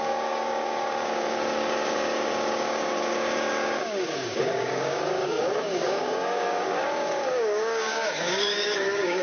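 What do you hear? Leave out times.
Formula 1 cars' 1.6-litre turbocharged V6 hybrid engines heard across several cut-together race shots, their notes rising and falling with throttle and gear changes.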